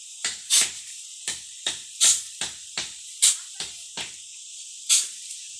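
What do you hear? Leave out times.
Shovels scooping into a gravel pile.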